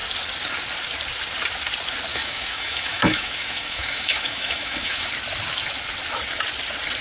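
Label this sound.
bamboo poles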